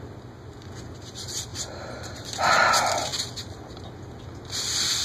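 Handling noise: a few light taps, then two bursts of a paper sheet rustling and sliding, the second near the end, as the bearded dragon is set down on the dose-chart sheet and the sheet is moved.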